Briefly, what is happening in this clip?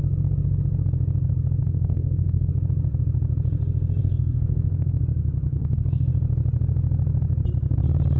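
Yamaha MT-07's parallel-twin engine running with a low, steady note.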